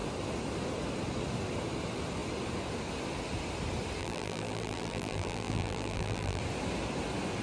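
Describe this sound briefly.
Ocean surf: small waves washing up and running back over a sandy beach in a steady rush of water.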